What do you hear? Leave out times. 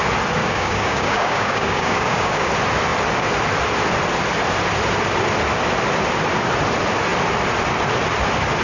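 Steady rushing, splashing water from a churned, aerated koi pond.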